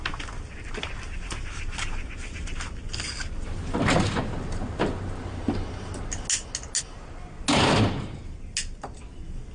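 Scattered light clicks and knocks with a few short rustling bursts, the loudest being two sharp clicks about six seconds in and a brief rustle just after.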